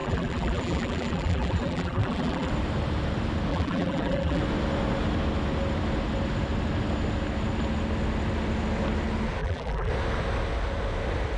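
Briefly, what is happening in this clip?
Steady vehicle road noise at a constant cruising speed: a low rumble with a steady hum from the tyres and engine.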